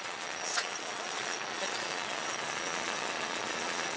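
A boat's engine idling, a steady running hum with noise over it, and one brief click a little under a second in.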